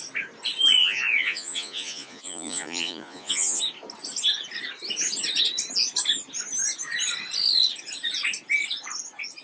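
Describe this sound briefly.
Small songbirds chirping and twittering continuously, many short high-pitched calls overlapping one another.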